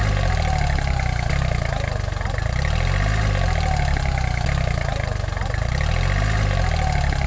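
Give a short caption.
Tractor engine sound running steadily.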